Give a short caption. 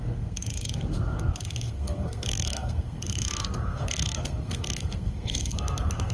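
Leupold VX-6HD scope's CDS-ZL2 elevation turret being turned by hand: faint runs of quick, fine detent clicks, each click a quarter-MOA step, in several bursts with short pauses between.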